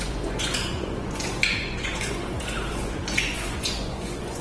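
Close-up eating sounds: fingers mixing rice with chicken curry and mouths chewing and smacking, a string of short, irregular wet clicks and squelches over a steady low hum.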